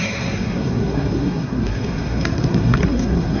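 Metal ladle scooping thick hot chocolate out of a slow cooker's crock and pouring it into a glass jar: soft sloshing and dribbling liquid, with a brief ringing clink at the start and a few light clicks later.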